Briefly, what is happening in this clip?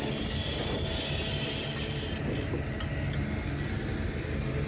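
Diesel engine of a Hyundai 300-class excavator running steadily under load as it swings its long-reach clamshell grab bucket.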